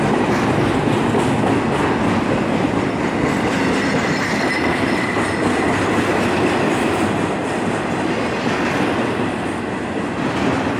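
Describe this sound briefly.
Freight train's double-stack container well cars rolling past close by: a steady rumble of steel wheels on rail with rhythmic clickety-clack.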